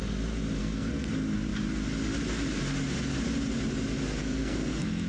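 Sport motorcycle engines running at low, fairly steady revs as the bikes roll slowly along.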